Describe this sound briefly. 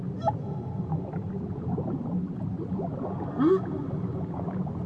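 Whale calls.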